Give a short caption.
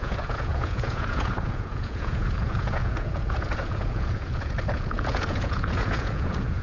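Mountain bike descending a loose dirt trail at speed.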